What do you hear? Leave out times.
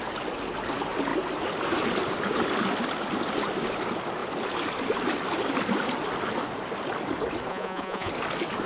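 Fast-flowing river riffle rushing steadily around the wading angler, an even wash of water noise with no let-up.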